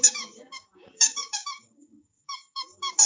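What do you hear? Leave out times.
A squeaky duck dog toy squeezed by hand over and over, giving short high squeaks in quick runs with brief pauses between them.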